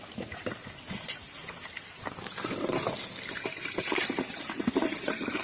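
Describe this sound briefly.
Scattered light clicks and knocks of a steel pipe wrench and hands working a blue plastic compression fitting on a water supply pipe, over faint trickling water.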